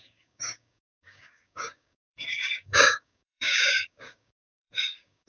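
A man breathing hard from exertion during a workout set, in short, heavy puffs of breath, about eight of them.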